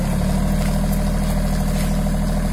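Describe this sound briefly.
Tractor engine running steadily while driving a mounted boom sprayer that is spraying.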